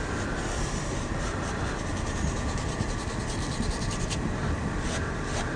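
Small fan brush with white oil paint dragged lightly across a canvas: a faint, scratchy rasp of quick short strokes.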